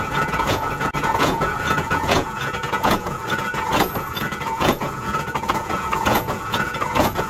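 Flywheel-driven mechanical power press working steel pin blanks: sharp metallic strikes come roughly once a second over the continuous running noise of the press drive.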